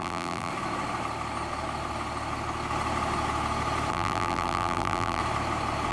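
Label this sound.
fire engine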